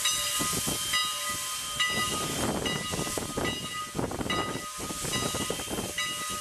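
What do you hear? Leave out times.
Steam locomotive Canadian National 2-6-0 #89 moving slowly with its cylinder cocks open: steam hissing out.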